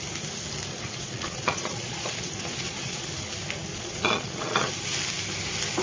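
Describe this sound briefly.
Sliced garlic and green chillies sizzling in hot oil in a nonstick frying pan, stirred with a wooden spatula that clicks and scrapes against the pan now and then.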